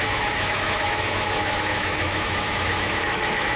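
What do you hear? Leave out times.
Horizontal band sawmill running steadily with a constant hum.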